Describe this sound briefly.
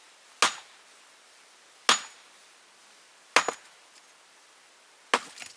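Axe chopping.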